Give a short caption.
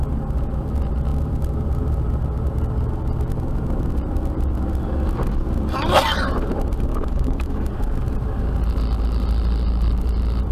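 Jeep Wrangler TJ driving on wet pavement, heard from a dashcam inside the cab: a steady low engine and road rumble whose pitch rises a few times as it speeds up.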